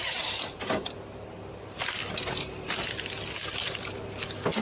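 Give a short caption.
Firewood processor attachment on a New Holland compact track loader.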